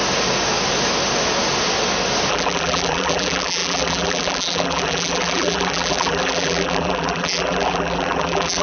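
Beef sizzling steadily in a hot skillet, with four sharp knife taps on a cutting board spaced irregularly through the middle and latter part.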